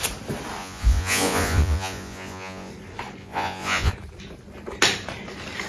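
Young puppies making faint murmurs and snuffles, with scattered soft knocks and scuffs, a couple of low thumps in the first half.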